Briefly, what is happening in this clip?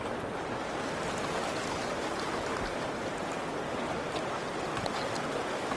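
Steady rush of river current flowing and splashing past a raft, with a couple of small knocks.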